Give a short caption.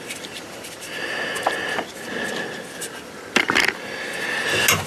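Hands handling automotive wiring and plastic wire loom: soft rubbing and rustling.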